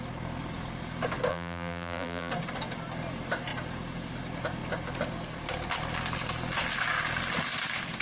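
JCB backhoe loader's diesel engine running steadily as its backhoe arm pushes into bush, with repeated sharp cracks of branches snapping. A louder stretch of noise comes near the end.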